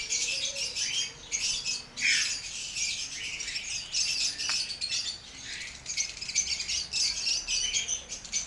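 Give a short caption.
A dense, continuous chorus of many small cage birds chirping, with now and then a call sliding down in pitch.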